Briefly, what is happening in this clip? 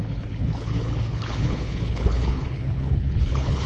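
Wind buffeting the microphone beside a lake, with water lapping at the shore.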